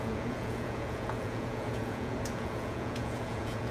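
Spatula stirring fried rice in a hot wok, with a few light clicks and scrapes against the pan, over a steady low hum and hiss.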